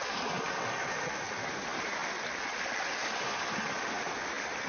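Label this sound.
waves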